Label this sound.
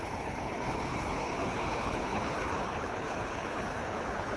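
rushing water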